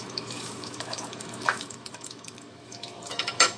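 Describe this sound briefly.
Nurungji (scorched rice) sheets frying in a shallow layer of hot oil in a pan, sizzling and crackling steadily.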